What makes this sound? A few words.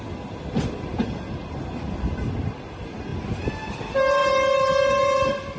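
train horn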